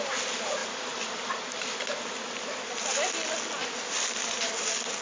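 Swarm of wild bees buzzing around their opened nest, a steady drone with single bees flying close past, agitated by the honey harvest. A few sharp clicks run through it.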